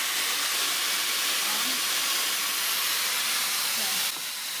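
Bondi Boost Air Styler running with its curling barrel attached: a loud, steady rush of blown air that drops a little in level about four seconds in.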